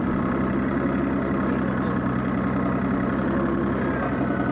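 Boat's outboard motor idling steadily in neutral.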